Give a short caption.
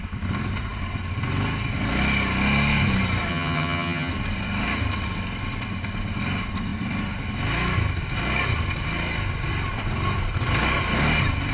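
Kawasaki ATV engine running as the quad is ridden over a dirt trail.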